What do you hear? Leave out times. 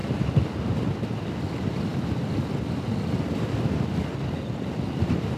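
Honda Forza 125 scooter's single-cylinder engine running under way, mixed with heavy wind rush on the microphone.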